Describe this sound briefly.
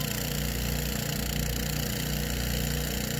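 Multirotor crop-spraying drone's propellers humming steadily as it flies low and sprays, a continuous drone with several steady low tones.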